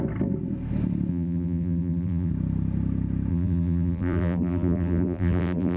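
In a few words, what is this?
car exhaust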